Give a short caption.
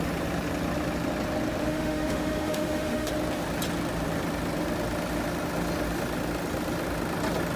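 Diesel engine of heavy earthmoving machinery running at a steady speed without revving. A few faint clinks and knocks are scattered through.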